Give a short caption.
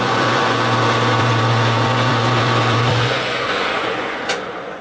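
Metal lathe running steadily with a low motor hum.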